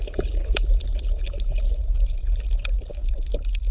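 Underwater water sound: a steady low rumble with many scattered small clicks and pops.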